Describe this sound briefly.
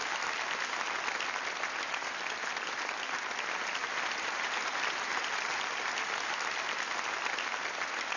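Large audience applauding steadily, a dense, continuous clapping that neither builds nor fades.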